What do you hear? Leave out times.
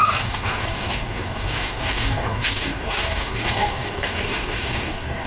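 Plastic broom bristles brushing and scraping in short strokes on a concrete ledge.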